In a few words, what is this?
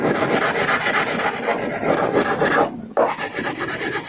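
crayon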